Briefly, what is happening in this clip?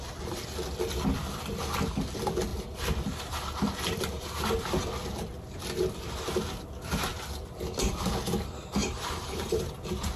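A spoon stirring sliced apples in a pot on the stove: irregular soft knocks and scrapes of the spoon against the pot, with the apple pieces tumbling, and a few sharper knocks now and then.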